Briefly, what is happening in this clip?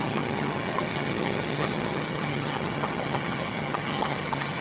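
Hoofbeats of a show jumper cantering on sand arena footing over a steady background hum of the show ground.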